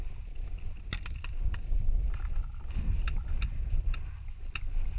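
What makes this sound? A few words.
paintball marker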